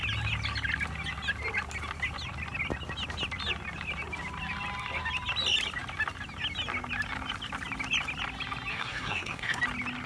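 A flock of young gamefowl chickens peeping and chirping all together, many short high calls overlapping without a break as the birds crowd in to peck at the ground.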